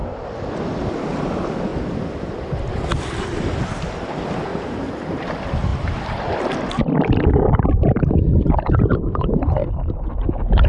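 Sea water washing and lapping at a pebble shore, with wind on the microphone. A little over halfway through the sound turns suddenly muffled and water sloshes and splashes irregularly right against the microphone.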